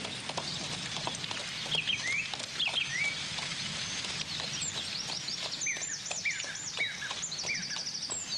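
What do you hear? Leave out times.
Horse hooves clip-clopping as a horse-drawn carriage moves along.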